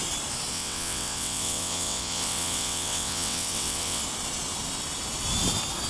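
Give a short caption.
Wind buffeting the microphone over a steady hiss.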